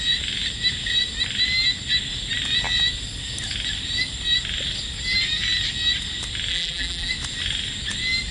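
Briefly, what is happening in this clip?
Dense night chorus of small frogs (kheat) in rice paddies: many overlapping short chirping calls repeating without pause, with cicadas keeping up a steady high-pitched drone behind them.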